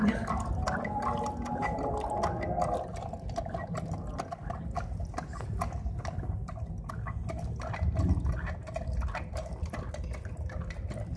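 Miniature metal hand water pump worked by its lever: water trickling and splashing from the spout, with many small clicks from the pumping.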